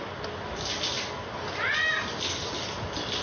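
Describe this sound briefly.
Clear plastic jewellery sleeves crinkling and rustling as they are handled, in short bursts.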